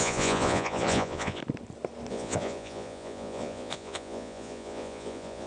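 Girbau commercial front-loading washer in its main wash: wet laundry tumbling and splashing in the drum for about two seconds, then a quieter low hum with a sharp click about three and a half seconds in.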